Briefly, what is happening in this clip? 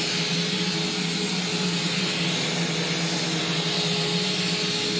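Hoover Preferred (Spirit) U5018 upright vacuum cleaner switched on.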